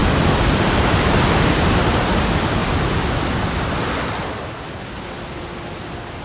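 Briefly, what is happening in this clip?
Large ocean wave breaking.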